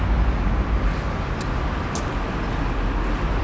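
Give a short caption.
Steady outdoor town ambience: a low rumble of distant traffic.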